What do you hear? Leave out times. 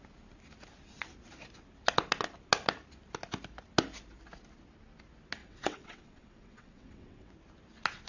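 Hands crinkling and tearing a thin wrapper and handling a plastic Kinder Joy toy capsule, with a string of short rustles and sharp plastic clicks as the capsule is worked open.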